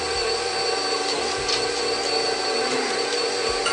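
KitchenAid stand mixer running steadily, its flat beater working thick brownie batter with walnuts: an even motor hum with a high whine. A short tap near the end.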